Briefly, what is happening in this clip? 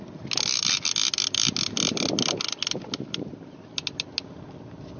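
Fishing reel clicking with a fish on the line.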